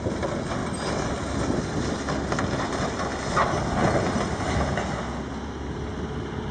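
Storm-damaged steel silo buckling and folding over as it is pulled down by a cable: creaking, crumpling sheet metal, loudest about three and a half to four and a half seconds in, over a steady low rumble.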